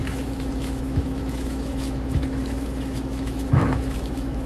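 Gloved hands mixing a raw ground-meat mixture in a glass bowl: soft squishing and plastic-glove rustling over a steady low hum, with one short louder sound about four seconds in.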